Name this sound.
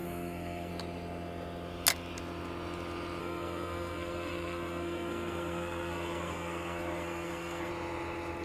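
trolling motor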